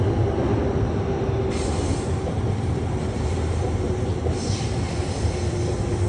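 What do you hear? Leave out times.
Commuter train running on the tracks: a steady rumble of wheels and motors.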